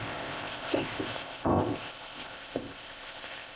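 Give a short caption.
Chicken, carrots and onion frying in a non-stick pan with a steady sizzle, as spice mix is added and stirred in with a metal spoon. A few knocks of the spoon and bowl against the pan.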